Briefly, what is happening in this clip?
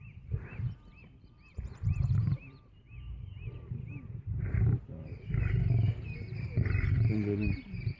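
Male lions growling low in repeated bursts while feeding on a carcass.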